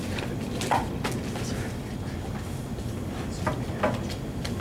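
Papers being handled and set down on a lectern: a few scattered light knocks and clicks, the sharpest about a second in, over steady room noise.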